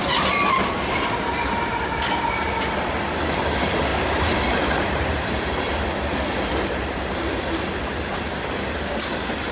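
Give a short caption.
CSX freight train passing close by, led by an EMD SD40-2 and a GE ES44AC-H diesel locomotive.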